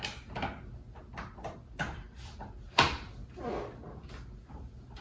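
Light plastic clicks and knocks from a gaming chair's armrest being worked through its adjustments, with one sharper click about three seconds in.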